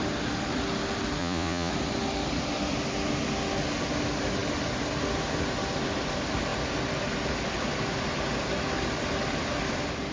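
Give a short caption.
Steady rushing of a shallow stream flowing over rocks.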